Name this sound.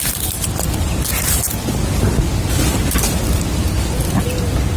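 dry leaf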